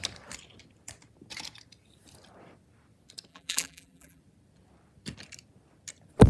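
Handling noise as a handheld camera and small toy cars are moved about over a rug: scattered light clicks and taps, a small cluster about three and a half seconds in, and a sharp loud click near the end.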